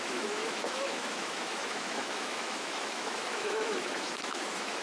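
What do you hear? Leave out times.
Steady rain falling, an even hiss.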